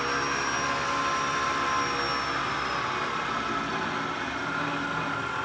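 Acra vertical milling machine's spindle head running under its 3-horsepower motor, a steady motor hum with a whine. The whine rises and then falls in pitch about halfway through as the variable-speed handwheel is turned to raise and lower the spindle speed.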